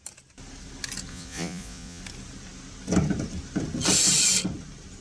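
Cordless drill-driver whirring in short runs as it drives screws into a terminal block, with the loudest burst about four seconds in.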